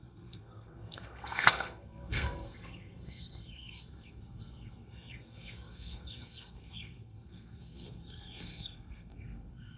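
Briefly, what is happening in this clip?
Small birds chirping and calling on and off throughout, faint.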